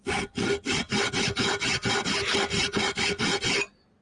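Flat hand file rasping across the edge of an aluminium workpiece held in a bench vise, in quick, even back-and-forth strokes about four a second that stop just before the end.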